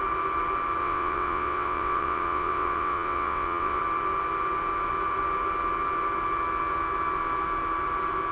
Post Box, Malton, UK - the defibrillator in the telephone box ...
the defibrillator in the telephone kiosk ... pair of j r french contact mics to olympus ls 14 ...